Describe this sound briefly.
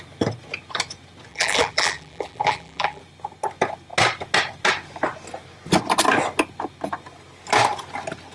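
Irregular taps, clicks and short crinkles of packaging being handled and opened by hand.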